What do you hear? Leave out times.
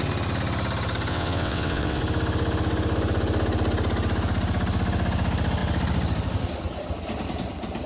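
Yamaha V-twin motorcycle engine idling with an even, pulsing beat.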